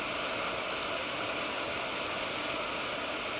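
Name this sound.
animal calls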